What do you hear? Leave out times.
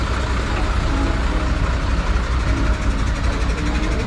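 Busy city street: steady low traffic rumble from passing vehicles, with faint voices of people around.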